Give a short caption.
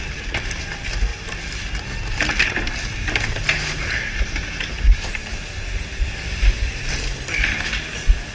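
Snow crabs clattering and scraping across a metal sorting table as they are pushed and sorted by gloved hands: irregular clicks and knocks over a steady low rumble.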